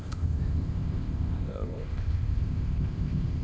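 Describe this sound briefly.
A motor vehicle engine idling, a steady low hum.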